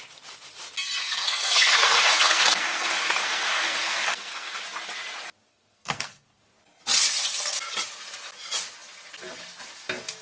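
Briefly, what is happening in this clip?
A run of kitchen handling sounds.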